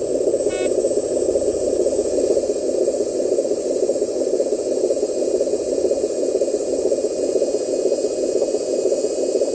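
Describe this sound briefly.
RC dump truck's motor and gearbox running steadily as it drives over rough ground.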